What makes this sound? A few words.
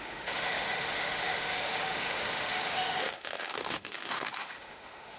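car tyre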